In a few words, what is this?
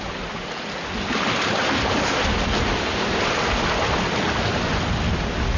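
ocean waves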